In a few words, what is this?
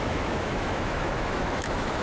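ocean surf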